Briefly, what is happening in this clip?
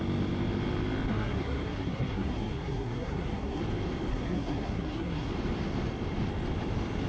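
Hero XPulse 200 4V motorcycle's single-cylinder engine running under way, its note rising and falling gently with speed, over a steady rush of wind and road noise on the microphone.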